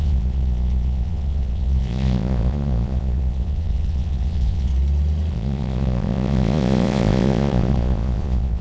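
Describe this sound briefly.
Car exhaust heard at the tailpipe.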